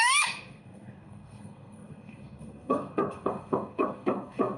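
Indian ringneck parakeet giving one loud squawk with a wavering pitch right at the start, then, about two and a half seconds in, a run of eight short calls, evenly spaced at about four a second.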